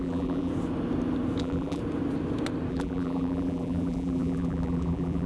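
Car engine and road noise heard from inside the cabin while driving at a steady speed: a constant low hum over a rushing noise, with a few faint clicks.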